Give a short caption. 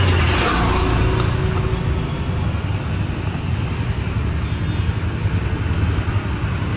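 Plastic clicks and rattles from a Wagon R door's power window switch panel as it is worked loose from the door trim.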